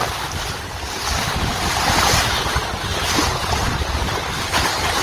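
Water rushing and splashing along the hull of a sailboat under sail, swelling a little about two seconds in, with wind buffeting the microphone in a low rumble.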